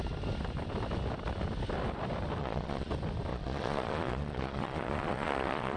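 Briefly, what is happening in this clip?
Loud wind buffeting the microphone over the steady rumble of a moving vehicle.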